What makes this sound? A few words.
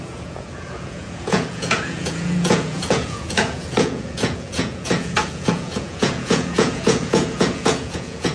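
knocking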